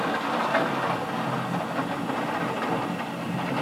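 Heavy rain falling steadily: an even hiss with many small drop impacts.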